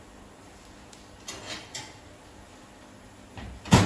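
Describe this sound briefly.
Several knocks and bumps from kitchen work.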